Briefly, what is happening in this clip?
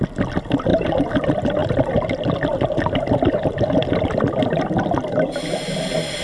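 Underwater breathing through a scuba regulator.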